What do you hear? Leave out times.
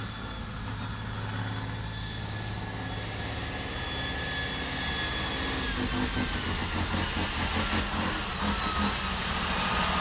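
Tatra trial truck's diesel engine working hard under load, with a high whine in its note.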